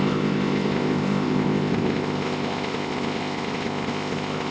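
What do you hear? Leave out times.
An engine running steadily at a constant speed.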